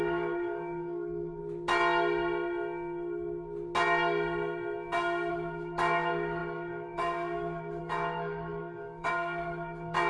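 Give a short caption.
Swinging 820 kg bronze church bell, cast in 1515 by François de Montfort and sounding F, rung in full swing.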